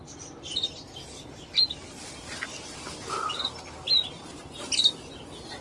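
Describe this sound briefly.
Canaries giving short, scattered chirps, a dozen or so single calls spaced irregularly over a low background hiss.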